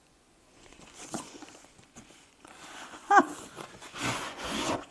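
Cardboard gift box being handled and opened: light scrapes and rustling of cardboard and paper, with one brief squeak a little past three seconds in, the loudest sound.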